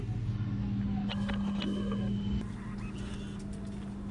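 A steady low hum with two sharp clicks a little over a second in and a short high beep-like tone about two seconds in.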